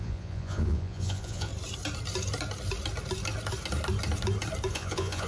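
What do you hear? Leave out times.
A utensil stirring ingredients in a mixing bowl.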